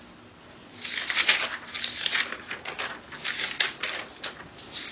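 Sheets of drawing paper and card rustling and sliding against each other as they are lifted and shuffled through a stack, in quick irregular rustles starting about a second in.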